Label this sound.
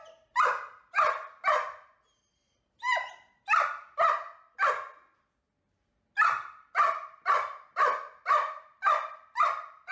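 dog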